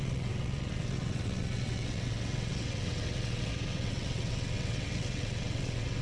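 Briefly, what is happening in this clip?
Dixon zero-turn ride-on mower's engine running steadily under mowing load with the cutting deck engaged.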